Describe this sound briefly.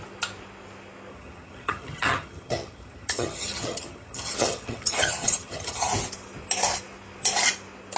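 Irregular metal clinks, taps and scraping as coarsely ground churma is scraped and knocked out of a steel mixer-grinder jar onto a ceramic plate.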